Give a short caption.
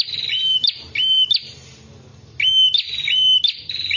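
Ashy tailorbird singing.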